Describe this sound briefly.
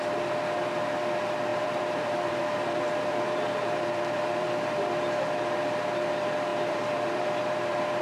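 Water-cooled PC's two San Ace 3000 rpm radiator fans running steadily: an even rush of air with a steady whine over it.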